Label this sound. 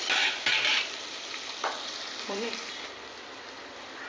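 frying food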